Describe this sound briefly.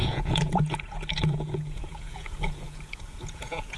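Indistinct voices over water lapping and sloshing against an action camera held at the surface of a swimming pool, with small splashes and knocks against the housing.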